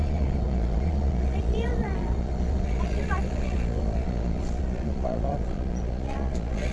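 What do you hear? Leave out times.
Slow-moving Union Pacific train backing past: a steady low rumble of the diesel locomotive and the cars rolling on the rails.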